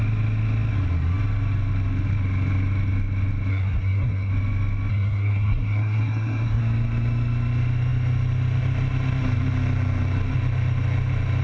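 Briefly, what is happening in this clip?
Sport motorcycle heard from its own onboard camera at speed: a steady, loud rush of wind and engine.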